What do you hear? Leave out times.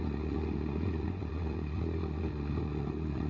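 Single-engine Cessna light aircraft at takeoff power, its piston engine and propeller drone falling in pitch as the plane climbs away past the microphone.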